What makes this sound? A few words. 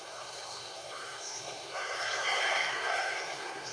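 rooster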